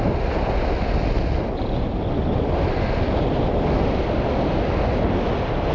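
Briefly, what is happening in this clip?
Wind noise from the rush of air over the camera's microphone during a tandem paraglider flight: a loud, steady rushing with no break.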